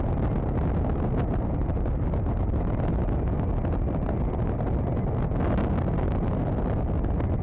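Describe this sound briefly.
Loud, steady wind rush buffeting the microphone of an open flex-wing microlight in flight, mixed with the drone of its Rotax 912 engine.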